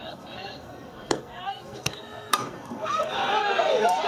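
A softball bat hitting a pitched ball about two and a half seconds in: a sharp crack followed by a brief ring. A smaller knock comes about a second in. The impact is followed by spectators shouting and cheering.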